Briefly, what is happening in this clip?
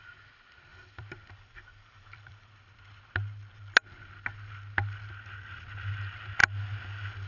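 Skis sliding and scraping over packed snow on a downhill run, with wind rumbling on a GoPro camera's microphone.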